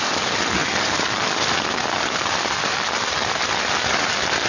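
Heavy rain beating on the fabric of a Fire Maple tent, heard from inside: a dense, steady patter of countless drops, really loud.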